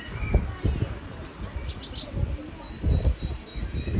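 Birds calling in an outdoor aviary: short high chirps, a quick cluster of them about two seconds in, with cooing like a dove's, over low rumbling bumps.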